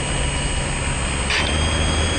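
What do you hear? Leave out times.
Electric motor and propeller of an Ikarus Shock Flyer indoor RC plane, heard from a camera riding on the plane.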